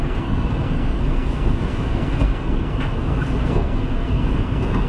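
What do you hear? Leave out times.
Steady low rumble inside a truck cab: the diesel engine running, with heavy rain on the windscreen and cab.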